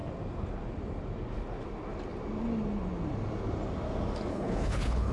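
Wind rushing over an action camera's microphone on a moving bicycle, mixed with city street traffic. A falling tone passes about two and a half seconds in, and a louder whoosh comes about four and a half seconds in.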